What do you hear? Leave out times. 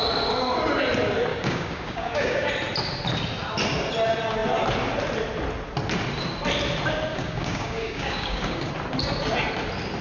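Futsal balls being kicked and bouncing on a wooden gym floor, with repeated short thuds echoing in a large hall, over the chatter and calls of players.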